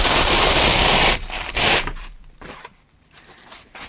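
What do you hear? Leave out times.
Wide hook-and-loop (Velcro) strip being slowly peeled off a large Velcro pad, a crunchy ripping.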